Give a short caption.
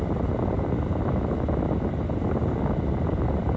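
Steady low rumble of a car driving slowly over a snow-covered road, heard from inside the cabin.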